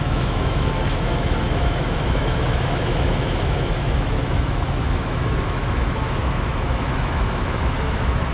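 Diesel fuel running fast through a high-flow truck-stop pump nozzle into a pickup's tank, over a steady low rumble from idling semi trucks.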